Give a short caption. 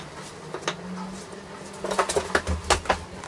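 JCB mitre saw running and cutting an angled mitre through an oak board: the motor pitch dips as the blade bites, recovers.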